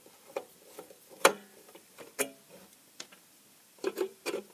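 Screwdriver turning small screws out of the metal base plate of a plastic-cased impulse heat sealer: a series of separate light clicks and ticks, the loudest about one and a half seconds in, with a quicker cluster of clicks near the end.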